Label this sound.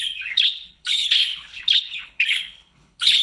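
budgie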